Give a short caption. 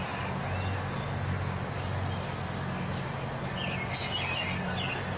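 Outdoor ambience.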